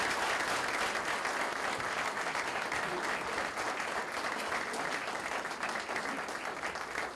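Audience applauding, a dense, steady clapping that slowly fades toward the end.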